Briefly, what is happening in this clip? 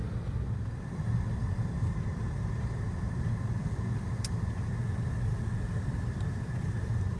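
Steady low rumble inside a car's cabin as it drives through deep snow: engine and tyres.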